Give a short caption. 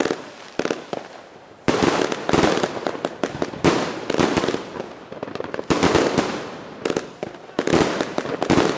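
Chain-fused Camuro Queen firework cakes firing rapid volleys of shots that break into crackling star bursts.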